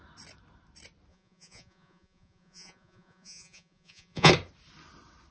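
Scissors snipping fabric in a handful of short, separate cuts as a cotton piece is trimmed. About four seconds in comes a single sharp knock, the loudest sound.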